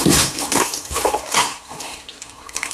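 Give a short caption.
Large cardboard TV carton being handled: a series of short rustles and scrapes of cardboard.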